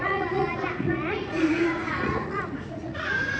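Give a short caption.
Hubbub of many children's voices talking over one another, with no single clear speaker.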